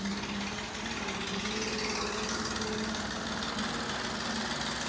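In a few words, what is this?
tractor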